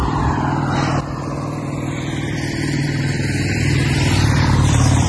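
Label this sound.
vehicle engine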